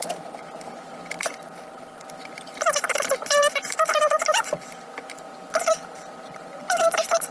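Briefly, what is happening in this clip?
Hands working polymer clay onto a metal bangle blank on a cutting mat: irregular short bursts of rubbing, tapping and light clinking, with brief pauses between them, over a faint steady hum.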